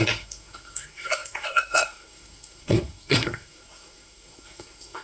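A few faint clinks and knocks from a glass bowl being handled beside a metal baking tray: a cluster of small ringing clinks, then two duller knocks about three seconds in.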